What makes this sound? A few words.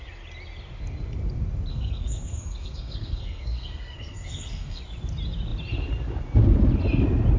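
birds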